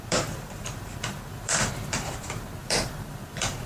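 Several light, sharp clicks and taps at irregular intervals, the loudest a little under two seconds in.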